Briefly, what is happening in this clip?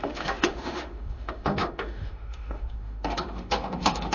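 An engine running with a steady low hum, with repeated mechanical clicks and clattering over it.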